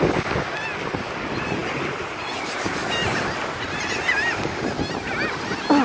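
A flock of gulls calling over and over, many short squawks overlapping, over a steady wash of wind and surf.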